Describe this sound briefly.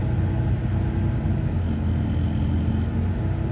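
Cabin noise inside a moving Greyhound coach: a steady low engine and road rumble, with a faint higher whine that comes and goes.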